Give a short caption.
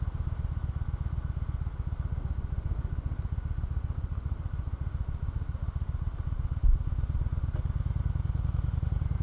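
Honda 650 motorcycle engine running under way, heard from the bike itself.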